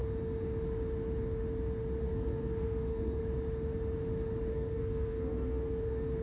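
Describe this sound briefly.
Airliner cabin noise during the climb after take-off: the wing-mounted turbofan engines and rushing air give a steady deep rumble with a strong droning hum held on one pitch.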